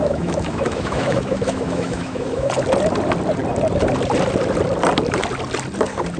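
Choppy sea water slapping and splashing against a fishing kayak's hull, with wind on the microphone. A few sharp clicks come through around the middle and later part.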